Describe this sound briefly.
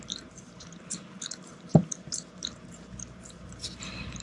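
Shiba Inu gnawing and licking a rubber treat toy: faint wet chewing with many small quick clicks of teeth on rubber.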